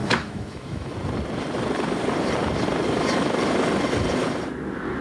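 Aerospatiale SA-365 Dauphin twin-turbine helicopter running as it lifts off a rooftop helipad, its rotor and turbine noise building in loudness. A sharp click about half a second in breaks off a steady hum.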